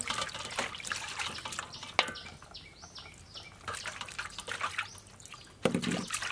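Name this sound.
water splashing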